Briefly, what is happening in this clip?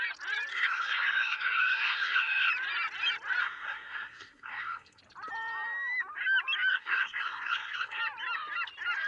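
A large flock of birds honking and calling all at once, a dense chorus with a few brief lulls.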